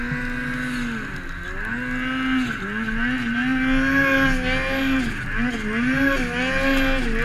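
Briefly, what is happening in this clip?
Ski-Doo 850 turbocharged two-stroke snowmobile engine working hard under load in deep, heavy snow.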